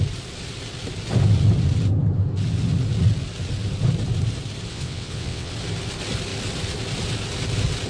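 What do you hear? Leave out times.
Heavy cloudburst rain drumming on a moving car's windscreen and roof, heard from inside the cabin as a steady loud hiss.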